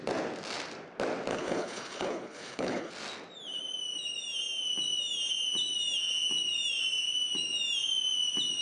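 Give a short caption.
Black Cat Chimera 55-shot firework cake firing: rapid volleys of sharp bangs.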